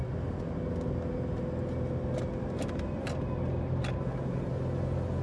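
Car driving at highway speed, heard from inside the cabin: a steady drone of engine and tyre noise, with a few light clicks around the middle.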